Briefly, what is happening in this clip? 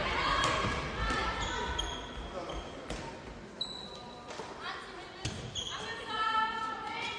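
Handball game in a sports hall: players and spectators calling and shouting, echoing in the hall, with a handball bouncing on the court floor.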